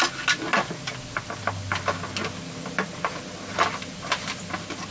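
Irregular light clicks and knocks from the plastic housing of a Husqvarna 350 chainsaw being handled and set down on a wooden bench board, sharpest in the first second.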